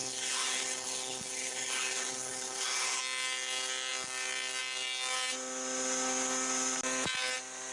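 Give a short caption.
Woodworking planer running with a steady high whine while boards are fed through, the cutting noise changing from pass to pass.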